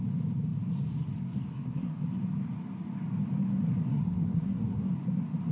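Steady low rumble with a faint thin high tone running through it.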